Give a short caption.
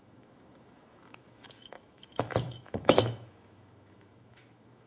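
Hand crimping pliers working a metal sleeve on leader line with small clicks.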